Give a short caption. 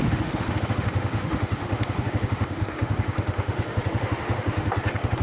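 Motorcycle engine running as the bike rides over a loose gravel riverbed, heard from the rider's seat.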